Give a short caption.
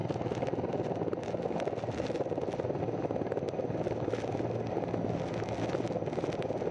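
Firefighting helicopter hovering low over a pond to take on water: a loud, steady rotor and engine noise. Many short crackles and rustles from leaves and branches close to the microphone run through it.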